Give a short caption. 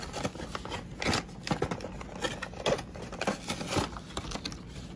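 Cardboard backing of a toy blister pack being torn and picked at by hand, with the plastic blister rattling: irregular scraping, rustling and crackling with scattered sharp clicks.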